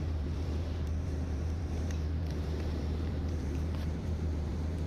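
Steady low drone of a vehicle driving at highway speed, engine and tyre noise heard from inside the cabin.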